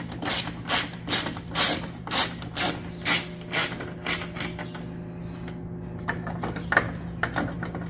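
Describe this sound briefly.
Hand ratchet with a 10 mm socket loosening grille-mounting bolts.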